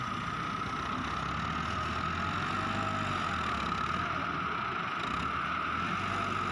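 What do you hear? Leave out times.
Massey Ferguson 375 tractor's diesel engine running steadily as its front loader bucket is driven into a sand pile.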